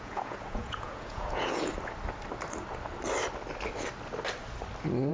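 Close-up mouth sounds of a man eating soft rice noodle rolls (cheung fun): chewing with small wet clicks, two short slurps as he sucks noodle off his chopsticks, and a brief hummed "mmm" near the end, rising then falling in pitch.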